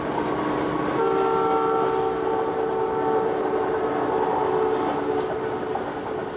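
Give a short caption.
A passenger train approaches and passes, its rumble and rattle of wheels on track growing steadily louder.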